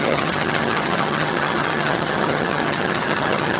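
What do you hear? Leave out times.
Electric tram running along its track, a steady running noise with road traffic around it.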